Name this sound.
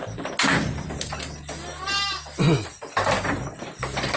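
goat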